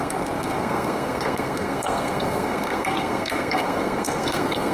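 Liquid trickling slowly from one glass beaker into another, giving small, irregular drips and ticks against the glass.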